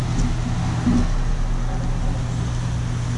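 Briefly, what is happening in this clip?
A steady low mechanical hum with a rumble underneath, with a few light clicks from handling small laptop parts.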